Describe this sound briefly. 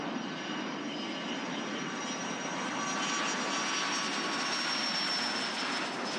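Learjet 75's twin turbofan jet engines on a takeoff run.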